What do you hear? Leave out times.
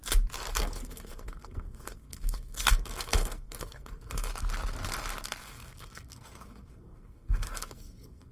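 Trading card packs being torn open and their wrappers crinkled, a run of short noisy bursts, with cards handled in between.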